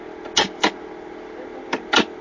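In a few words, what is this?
tools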